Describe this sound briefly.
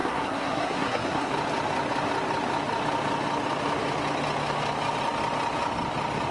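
1994 Mack DM690S water truck's Mack EM7-300 diesel engine idling steadily.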